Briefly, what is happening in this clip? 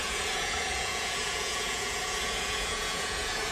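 Oxy-acetylene torch flame hissing steadily as it heats sil-fos brazing rod.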